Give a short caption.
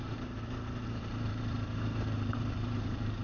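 ATV engine running steadily at a low trail speed.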